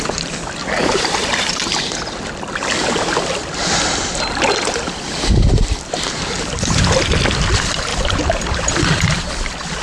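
River water splashing and sloshing close by as a hooked brown trout is brought into the net, with scattered knocks of handling and a heavy low thump about five seconds in.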